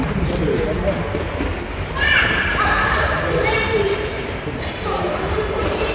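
Background voices of people talking.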